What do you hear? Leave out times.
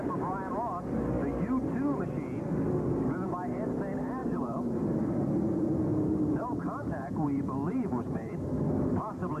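A field of modified stock cars running together behind the pace car: a steady, droning mass of engine noise with indistinct voices over it, dull and muffled like an old videotape recording.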